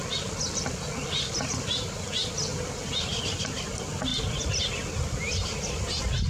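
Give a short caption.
A colony of baya weavers chattering at their hanging nests: many short, high chirps overlapping throughout.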